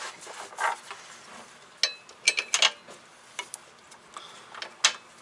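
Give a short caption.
Scattered sharp metal clicks and clinks as a mounting bolt is threaded by hand into the rear beam bracket of a VW Mk2.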